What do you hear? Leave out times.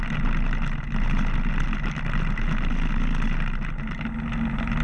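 Vintage BMW motorcycle engine running steadily at town speed while riding over cobblestones.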